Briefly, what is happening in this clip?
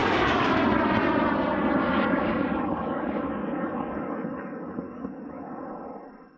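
A high-power rocket motor firing at liftoff some distance away.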